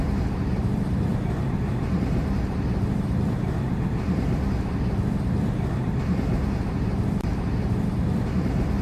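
Steady low rumble of harbour noise as the ocean liner Queen Mary 2 gets under way.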